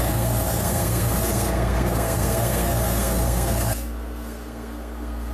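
Benchtop spindle sander running, its sanding drum grinding against the inside of an MDF ring to sand it flush: a loud rasping hiss over a steady motor hum. It cuts off abruptly about three and a half seconds in, leaving only a quieter steady hum.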